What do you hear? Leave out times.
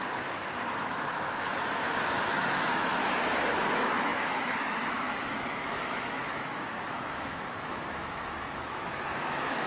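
Road traffic: cars passing one after another on a village road, each swelling and fading.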